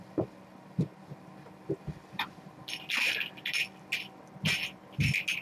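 A person moving about close by: a few soft thumps, scattered light taps and clicks, and bursts of crisp rustling and clatter from small things being handled, loudest in the second half.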